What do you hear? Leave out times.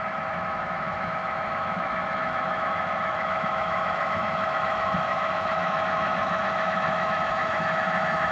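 Model diesel locomotive running with its train, a steady engine hum of several held tones that grows slowly louder as it draws near.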